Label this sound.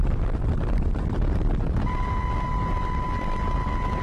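motorcycle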